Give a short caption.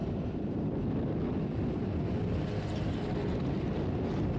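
Wind buffeting the microphone over the rolling rumble of a detachable chairlift as the chair runs into the top terminal.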